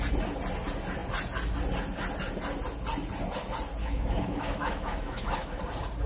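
A small stick scraping and stirring two-part JB Weld quick-setting epoxy on a paper plate: a faint run of short, irregular scratchy strokes.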